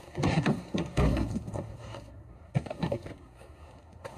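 Boots crunching over snow as someone walks, with a heavier low thump about a second in and a few lighter knocks near the end.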